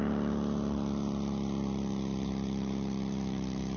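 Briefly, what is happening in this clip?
Stock garden tractor engine running slowly.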